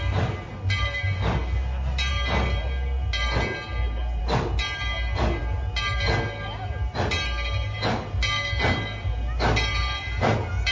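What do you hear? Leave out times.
Narrow-gauge steam locomotive No. 12 pulling away.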